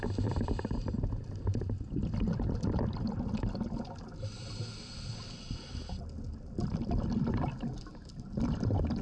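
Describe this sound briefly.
Scuba diver breathing through a regulator underwater.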